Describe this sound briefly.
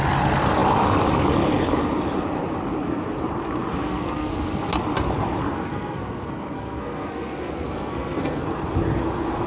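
Road traffic noise.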